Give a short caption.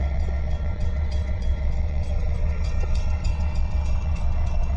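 Freight train of hopper cars rolling along the rails, a steady low rumble with a quick pulsing beat from the wheels.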